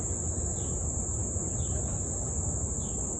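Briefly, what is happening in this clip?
A steady, high-pitched chorus of insects trilling without a break.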